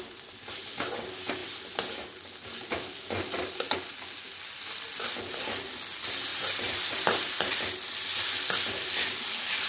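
Brinjal (eggplant) strips frying in oil in a pan, sizzling, while a slotted metal spatula stirs them, with scattered clicks and scrapes against the pan. The sizzle grows louder and steadier in the second half.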